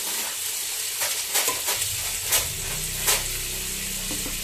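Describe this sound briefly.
Sliced hot dogs and shredded chicken sizzling as they fry in an aluminium pot, with a spatula stirring and scraping through them.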